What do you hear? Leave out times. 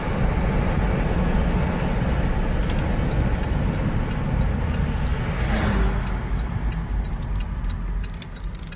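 Road and engine noise inside a moving car, easing off as the car slows.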